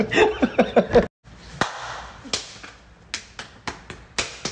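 Laughter, then a brief dropout, then a series of about seven irregular sharp smacks spread over three seconds.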